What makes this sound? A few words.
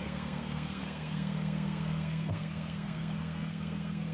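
vehicle engine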